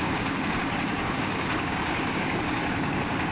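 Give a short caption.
Engine-driven mobile rice mill running steadily and loudly while it mills rice.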